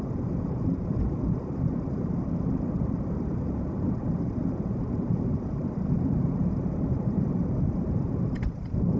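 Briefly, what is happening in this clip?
Steady low rumble of vehicle noise.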